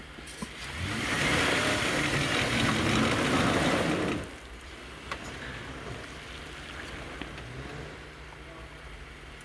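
Jeep engine revving hard for about three seconds, then dropping back suddenly to a steady idle.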